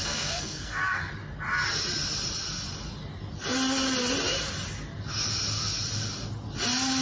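A woman breathing out hard and audibly, paced with a squeeze-and-release exercise of the toes: three long exhales, the strongest beginning about four and about seven seconds in. Each out-breath goes with a squeeze of the toes.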